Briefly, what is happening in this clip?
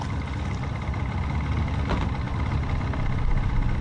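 Yamaha 115 outboard motor idling, a steady low rumble.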